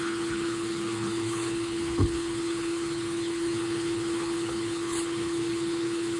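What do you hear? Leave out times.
Vacuum cleaner running steadily in another room, a constant hum over an even hiss.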